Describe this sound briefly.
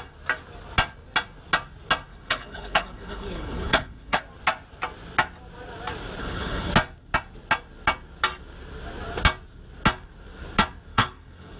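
Cleaver chopping fried chicken on a flat steel griddle.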